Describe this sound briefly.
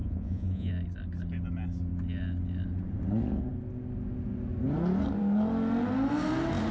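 The turbocharged five-cylinder engine of a Stage 3 Audi RS3 saloon, heard from inside the cabin.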